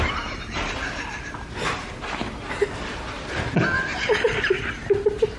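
Soft, stifled laughter: a quick run of short chuckles a little past the middle, just after a single sharp knock.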